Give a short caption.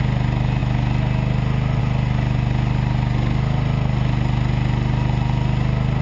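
A Regon R1 firewood processor and a JCB 2CX backhoe loader running together, a steady, unbroken engine hum with no clear knocks or changes.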